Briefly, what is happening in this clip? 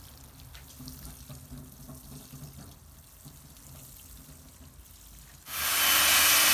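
Water pouring from a watering can onto potted soil.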